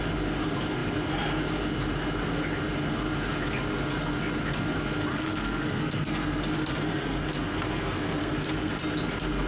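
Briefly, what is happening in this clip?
Light metallic clinks and taps from tools being worked loose from a chain after coming out of an electrolysis tank, in scattered clusters, over a steady background hum.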